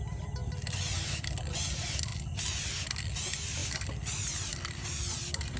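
Aerosol can of Samurai black spray paint being sprayed in a series of short passes, about seven or eight bursts of hissing starting about half a second in.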